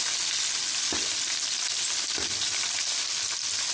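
Egg-and-flour-coated chicken pieces deep-frying in hot oil: a steady sizzle with fine crackling. A slotted spoon turning the pieces in the pan gives two soft knocks, about a second and two and a half seconds in.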